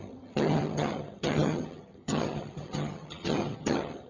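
A motorbike being smashed: a run of hard blows on its metal and plastic body, roughly one every three-quarters of a second, each ringing briefly.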